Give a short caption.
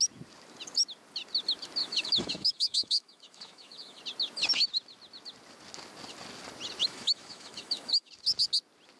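Small songbirds, American goldfinches among them, chirping and twittering close by in quick runs of short high calls, with occasional wing flutters.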